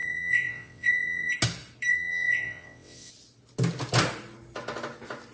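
Microwave oven beeping three times, about once a second, each beep a half-second high tone, signalling that the cooking has finished. A sharp click follows, and about four seconds in, a clatter of clicks as the microwave door is pulled open.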